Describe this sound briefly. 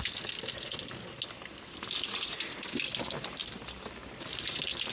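Water running from an outdoor spout and splashing onto a sheet of drawing paper held under the stream, washing out the ink drawing. The running water is steady.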